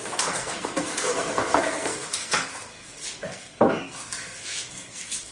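Crinkling of clear plastic packaging and small clicks and knocks of parts being handled, with one sharper knock about three and a half seconds in.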